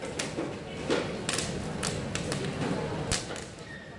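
About half a dozen sharp clicks and taps at irregular intervals, over a steady low background rumble.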